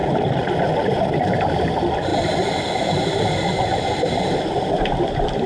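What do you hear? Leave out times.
Underwater sound picked up through a GoPro's waterproof housing on a scuba dive: a steady, muffled, crackling rush.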